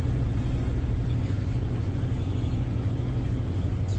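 Airport apron shuttle bus on the move, its engine making a steady low drone heard from inside the passenger cabin.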